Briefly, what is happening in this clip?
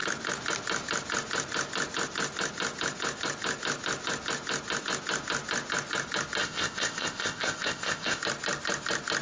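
Small homemade brass-and-steel oscillating-cylinder steam engine running on compressed air at about 5 psi, ticking over at a steady speed.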